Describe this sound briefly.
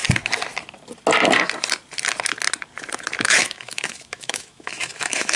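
A crinkly purple plastic toy packet being handled and crumpled by hand, crackling on and off.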